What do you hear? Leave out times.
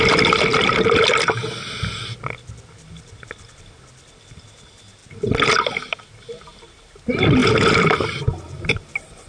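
Scuba diver's exhaled breath bubbling out of the regulator underwater.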